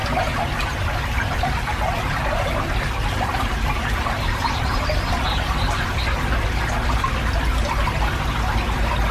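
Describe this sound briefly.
Shallow stream trickling and babbling steadily over stones between concrete channel walls, with a low steady rumble of road traffic underneath.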